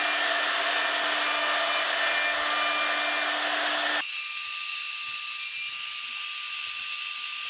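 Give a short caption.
Electric router spindle running at high speed with a router bit cutting a profile along a wooden strip: a steady whine over the hiss of the cut.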